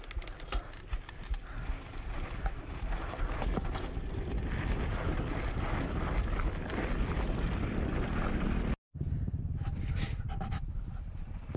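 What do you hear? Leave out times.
Mountain bike rolling fast down a rough gravel trail, with wind buffeting the action camera and the bike clattering over the stones.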